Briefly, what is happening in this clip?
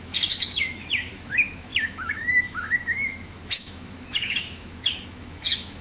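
A caged cucak ijo (green leafbird) singing vigorously and almost without pause: quick runs of short chirps that slide down in pitch, mixed with sharp high whistles and clicks, in phrases broken by brief gaps.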